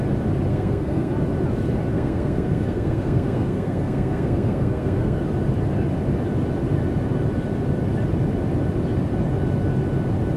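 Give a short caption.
Airliner cabin noise in flight: a steady low rumble of engines and airflow, with a faint thin high whine held throughout.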